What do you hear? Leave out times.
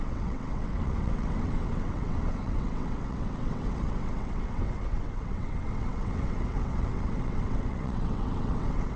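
Honda Africa Twin motorcycle engine running steadily while riding along, heard with road and wind noise.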